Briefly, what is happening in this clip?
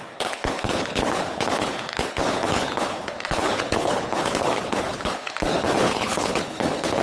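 Strings of firecrackers going off in a fast, continuous crackle of sharp cracks, with a few louder bangs standing out.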